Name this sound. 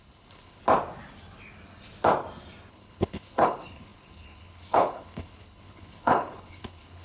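cricket bat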